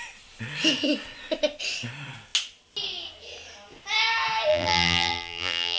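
People laughing, with a cough, then a small child's high-pitched laughing or squealing in the second half.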